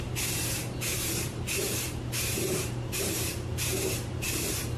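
Aerosol spray can of Rust-Oleum 2-in-1 filler and sandable primer, sprayed in about seven short hissing bursts with brief pauses between them.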